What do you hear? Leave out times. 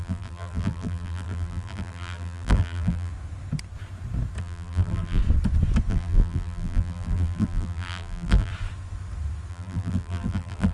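Computer keyboard keys clicking in irregular taps, a few sharper clicks standing out, over a steady low background rumble.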